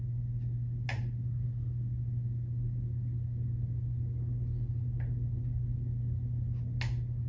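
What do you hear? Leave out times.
Knife blade slicing through paper in a sharpness test.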